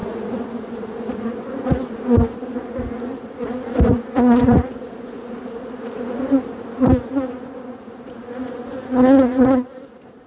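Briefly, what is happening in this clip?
Honey bees buzzing steadily over an opened hive, a dense colony disturbed as its honey frames are taken out.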